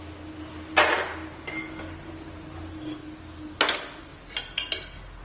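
Cooking pots and utensils clanking: a sharp knock about a second in, another about three and a half seconds in, then a quick run of light clinks, over a steady low hum.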